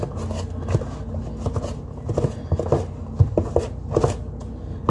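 Irregular light clicks and knocks of things being handled on a kitchen counter, a few a second, with a quicker run of clicks near the end.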